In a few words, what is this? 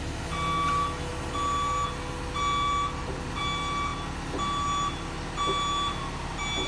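reversing alarm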